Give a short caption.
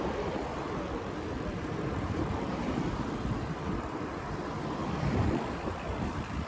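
Wind rushing over the microphone and bicycle tyres rolling on asphalt while riding along a street: a steady, rough rumble with no speech.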